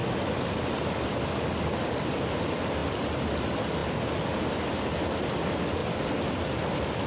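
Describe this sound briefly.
Mountain stream rushing over boulders and small cascades.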